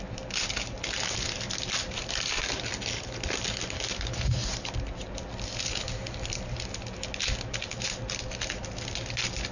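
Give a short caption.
Foil wrappers of baseball card packs being torn open and crinkled by hand, with irregular crackling and rustling throughout.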